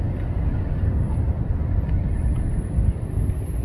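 Steady low outdoor rumble with no distinct events, the kind of background left by wind on a phone microphone and distant traffic.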